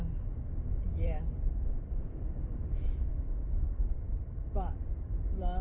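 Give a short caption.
Steady low road and engine rumble inside a moving car's cabin, with a woman's voice talking over it at intervals.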